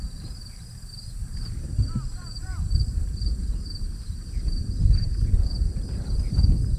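Insects chirping in a steady, fast-pulsing high drone, over a low rumble of wind on the microphone, with a sharp click near the end.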